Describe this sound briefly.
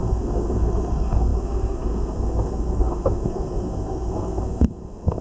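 Mountain stream water heard through a submerged camera: a muffled, steady low rumble and gurgle of flowing water.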